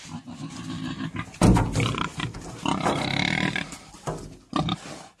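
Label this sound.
pig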